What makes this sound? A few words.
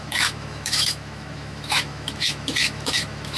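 spatula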